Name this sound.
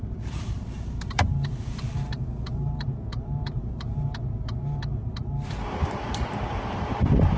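car horn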